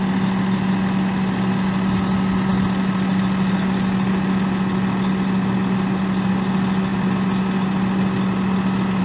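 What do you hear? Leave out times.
Detroit Diesel Series 60 inline-six turbo diesel of a fire truck running steadily at idle: an even, unchanging hum with one strong low tone.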